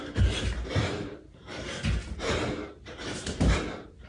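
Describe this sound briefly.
A man breathing hard and panting while doing burpees and jogging on the spot, with repeated dull thuds of hands and feet on the floor.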